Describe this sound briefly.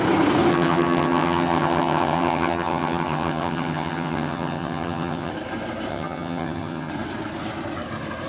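Sonalika DI 745 III tractor's diesel engine running under load while driving a rotavator through grass and soil.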